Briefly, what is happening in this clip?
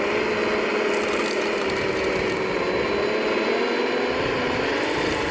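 RC model heavy truck.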